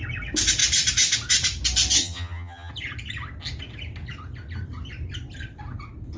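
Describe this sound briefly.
Budgerigars chattering in a cage, with three loud bursts of rapid harsh squawking.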